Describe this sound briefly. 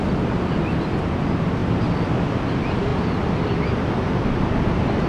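Steady rushing noise of sea surf on a beach.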